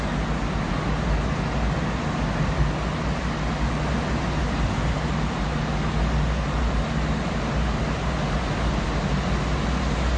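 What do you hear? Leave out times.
Steady road noise of a car driving through a road tunnel, heard from inside the cabin: an even, unbroken rumble, heaviest in the low end.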